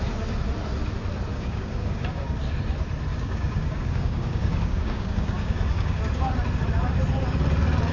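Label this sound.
tuk tuk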